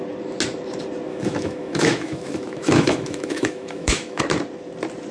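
Hard plastic seed-organizer case being handled: its compartment lids knock and click open, several sharp irregular clicks with the loudest in the middle.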